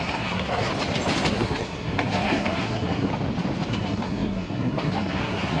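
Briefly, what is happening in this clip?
Moving passenger train, heard from inside a carriage: steady running noise with wheels clattering over the rail joints.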